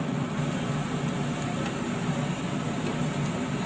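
A steady low mechanical drone, like a fan or motor running, with a few faint light clicks over it.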